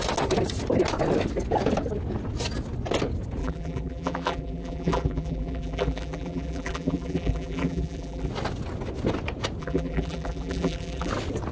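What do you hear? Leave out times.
Scattered clinks and knocks of metal backdrop-frame poles being handled and fitted together.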